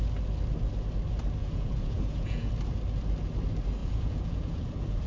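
Steady low rumble of a car's engine and tyres heard from inside the cabin while driving on a wet road.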